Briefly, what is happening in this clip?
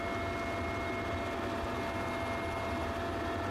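Helicopter in flight, heard on board: a loud, steady engine and rotor noise with a constant high whine over it.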